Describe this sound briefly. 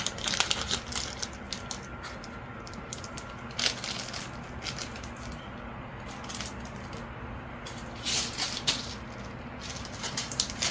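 A small clear plastic zip bag being handled, crinkling in several short bouts of rustling with quieter gaps between.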